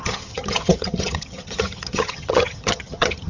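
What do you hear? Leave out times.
Raw octopus being kneaded and rubbed with Hawaiian salt by hand in a stainless steel pan.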